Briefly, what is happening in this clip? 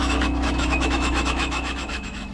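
Rasping scrape of a wooden bangka hull being scraped clean of moss and old growth, in several long stretches broken by pauses.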